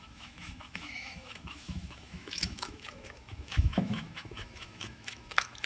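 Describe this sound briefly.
Dwarf rabbit chewing a piece of raw vegetable held out by hand.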